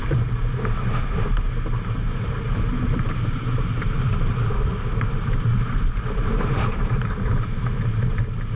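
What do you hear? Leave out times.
Wind buffeting the camera microphone over the rush of water along the hull of a racing yacht surfing downwind at 15-plus knots: a loud, steady rumble, with a few brief knocks.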